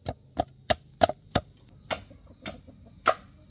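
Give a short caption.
Machete chopping and splitting bamboo.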